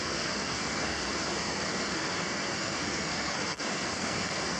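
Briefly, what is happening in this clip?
Mountain waterfall rushing steadily onto rocks.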